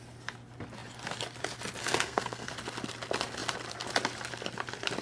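Food wrapper crinkling and rustling as it is handled, a dense run of irregular crackles starting about a second in.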